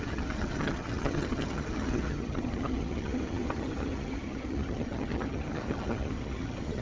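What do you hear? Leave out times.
Mountain bike riding a dirt trail: a steady rumble of tyres and a rattle of the bike over rough ground, with a few sharper knocks.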